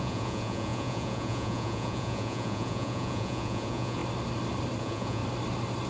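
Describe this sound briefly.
Tosa nakiri knife chopping green bell pepper on a wooden cutting board.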